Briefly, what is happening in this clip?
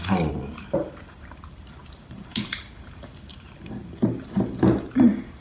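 Close-up chewing and biting sounds of people eating homemade burritos: irregular wet chewing and lip smacks with scattered sharp clicks.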